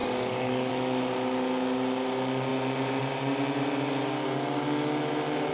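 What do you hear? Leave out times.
Portable fire pump engines running steadily at high revs under load, pumping water through the hoses to the spray nozzles. The pitch drifts slightly up and down.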